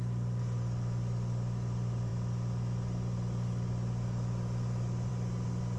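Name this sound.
aircraft engine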